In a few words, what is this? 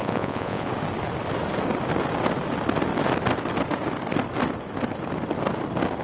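motorcycle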